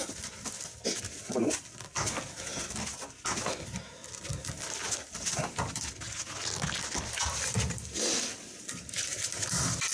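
Knipex electrician's multi-purpose pliers cutting into a thick five-core 25 mm² power cable clamped in a vise: irregular crunches, clicks and scraping as the cutter jaws are worked through the copper cores with great effort.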